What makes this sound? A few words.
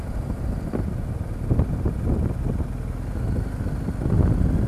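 motorcycle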